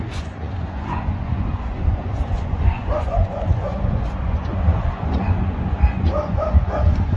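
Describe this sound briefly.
A dog barking and yipping faintly a few times over a low, uneven rumble.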